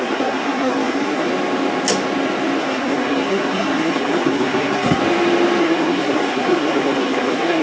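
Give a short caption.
A powered-up CNC lathe and its electrical cabinet, with the freshly repaired Yaskawa spindle drive switched on, give a steady machine hum of several tones.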